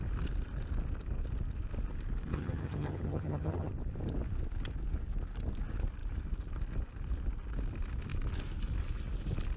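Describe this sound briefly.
Wind buffeting the camera microphone over the rolling noise of mountain bike tyres on a dirt trail during a fast descent. Scattered clicks and rattles come from the bike and gravel.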